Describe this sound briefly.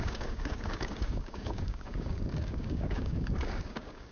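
Mountain bike riding down a rocky singletrack: wind buffeting the microphone, with the tyres crunching over stones and the bike rattling and clattering over bumps.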